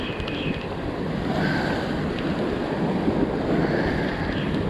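Ocean surf washing steadily, with wind buffeting the microphone.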